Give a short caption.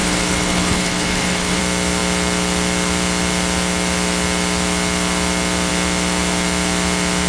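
Steady electrical mains hum with a buzz of many steady tones over hiss. It is recording noise with no game sound audible, and it stays unchanged throughout.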